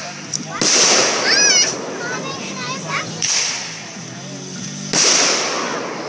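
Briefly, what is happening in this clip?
Fireworks going off in a steady sequence.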